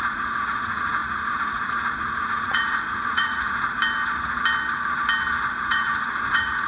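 The Bachmann HO ALCO S-4 sound decoder plays a diesel switcher's engine idling steadily through the model's small speaker. From about two and a half seconds in, a locomotive bell rings about once every two-thirds of a second, as the locomotive gets ready to pull out.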